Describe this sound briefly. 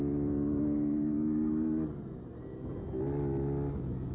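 Honda XR100's air-cooled single-cylinder four-stroke engine heard from on board while lapping a dirt flat track, revving up along the straights and dropping off several times as the throttle is rolled off into the corners.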